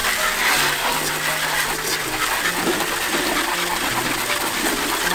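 Jet of water spraying and splashing onto a plastic air-conditioner blower fan, a steady hiss of spray that rinses off the foaming cleaning chemical after it has loosened the dirt.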